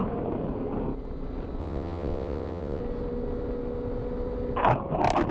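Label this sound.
motorcycle engine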